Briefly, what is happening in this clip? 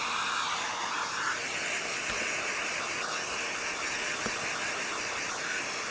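A vacuum cleaner running, its suction rushing steadily as the nozzle is worked over dusty plastic parts.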